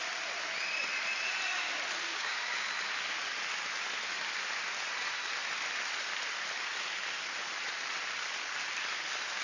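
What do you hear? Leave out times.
A large audience applauding steadily, with a few faint calls or whistles in the crowd.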